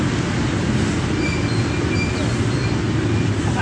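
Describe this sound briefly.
Motor traffic: motorcycle and car engines running steadily as a continuous rumble.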